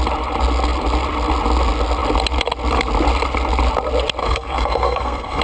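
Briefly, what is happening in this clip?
Mountain bike riding over dirt and gravel singletrack: a steady low rumble of wind and tyre noise, with frequent sharp clicks and knocks as the bike jolts over rocks and bumps.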